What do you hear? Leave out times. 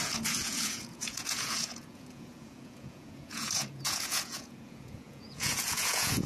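Plastic bags crinkling and rustling as a hand sorts through a heap of rough white stones, with the stones now and then clicking against each other.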